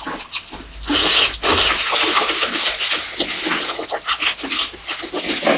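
Close-miked eating sounds: fried chicken being chewed and its meat pulled off the bone, heard as irregular crackles, clicks and rustles, with a louder burst just before one and a half seconds in.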